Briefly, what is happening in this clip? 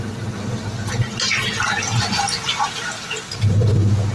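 Metal slotted spoon stirring lamb pieces in a pot of broth.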